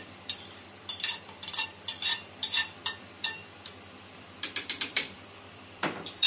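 Metal ladle and spoon clinking and scraping against a stainless steel cooking pot and a ceramic plate while stirring: a quick run of light clinks, a tight cluster of them a little before the end, then two louder scrapes near the end.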